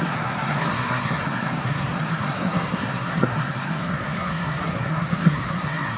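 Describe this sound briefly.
Massey Ferguson 7270 Beta combine harvester running while harvesting barley.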